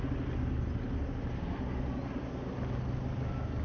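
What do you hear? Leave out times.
A steady low rumble that swells and eases.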